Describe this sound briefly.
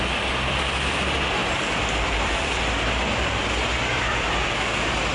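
Steady road traffic noise from a multi-lane city street: a continuous rumble and hiss of passing cars and buses with no single vehicle standing out.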